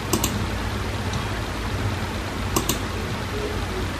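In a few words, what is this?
keyboard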